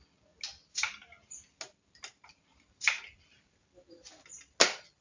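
Uklik pump air rifle being pumped twice: a series of clicks and clacks from the pump lever and mechanism, the two loudest about two and a half seconds in and near the end.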